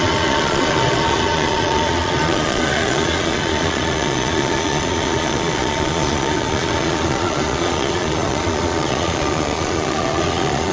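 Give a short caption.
Studer S40 universal cylindrical grinder running, its wheelhead and drives giving a steady mechanical noise.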